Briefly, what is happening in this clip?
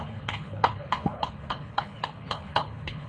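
A spoon clicking and scraping against a plastic bowl in quick, irregular strokes as a thick fishing-bait dough is stirred, over a steady low hum.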